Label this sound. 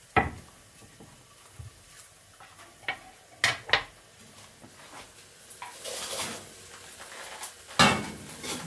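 cookware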